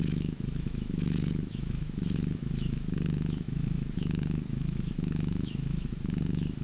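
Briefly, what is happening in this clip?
A domestic cat purring steadily, the purr swelling and fading in an even rhythm with each breath.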